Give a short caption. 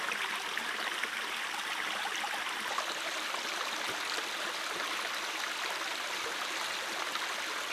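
Small, shallow forest stream running over stones: a steady rush and trickle of water.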